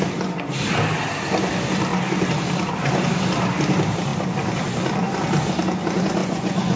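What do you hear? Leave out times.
Mirage volcano show: rows of gas fire jets on the lagoon blasting flame in quick bursts, a loud, dense rushing noise over a steady low rumble.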